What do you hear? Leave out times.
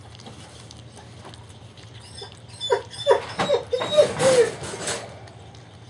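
Young German shepherd puppies squeaking and whimpering.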